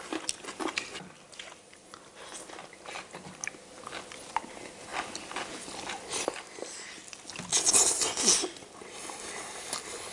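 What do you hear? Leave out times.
Several people biting into and chewing sauce-glazed roasted chicken legs, in irregular bites and chews, with now and then a clink of chopsticks or a spoon against the bowls.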